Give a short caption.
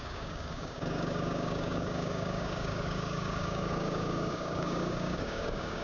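Motorcycle engine running under way, its pitch stepping up and down several times with throttle and gear changes.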